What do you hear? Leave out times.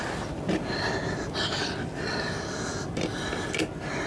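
A few short, sharp clicks of a plastic clip being worked off a water hose by hand, over a steady background hiss.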